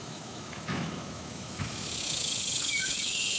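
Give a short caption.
Insect chorus, a high hiss that swells and fades in long waves, with a few short rising chirps.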